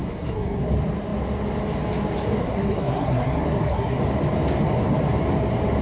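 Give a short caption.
Running noise heard from inside a Class 720 Aventra electric multiple unit in motion: a low rumble of wheels on track that grows steadily louder.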